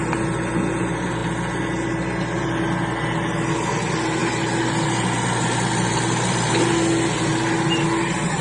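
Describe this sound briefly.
John Deere 60G compact excavator working, its diesel engine running steadily under load.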